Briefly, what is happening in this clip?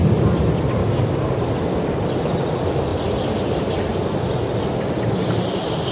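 Forest ambience: faint high chirps of small songbirds over a steady low rushing noise, with one short rapid trill late on.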